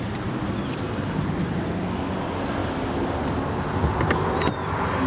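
Steady background noise, with a few sharp knocks about four to four and a half seconds in.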